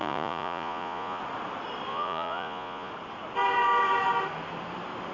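A car horn sounds once in a single short blast of under a second, past the middle, over steady city traffic noise.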